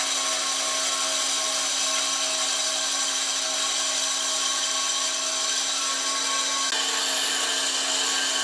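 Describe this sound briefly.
Bandsaw running and ripping lengthwise through a thick block of dried tree-stump wood: a steady motor hum under a dense, even hiss of the blade cutting.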